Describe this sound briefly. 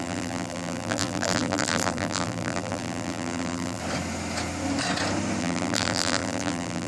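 Caterpillar 315C hydraulic excavator's diesel engine running steadily while the bucket digs, with irregular scraping and clattering of dirt and stones.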